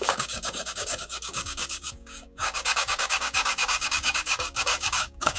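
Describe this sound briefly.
Sandpaper rubbed by hand on the painted paper body tube of a model rocket at a fin root, sanding the paint off down to the paper. It goes in quick, short back-and-forth strokes.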